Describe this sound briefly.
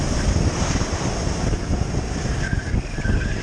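Onboard sound of a Sodi RT8 racing kart's four-stroke engine running under load on a lap, with wind buffeting the microphone.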